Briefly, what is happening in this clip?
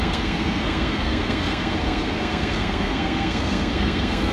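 Kinkisharyo P3010 light rail vehicle running between stations, heard from inside the car: a steady rumble of wheels on rail, with faint whining tones that slide up and down in pitch.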